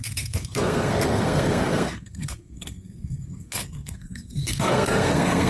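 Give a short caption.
Portable butane gas torch being lit.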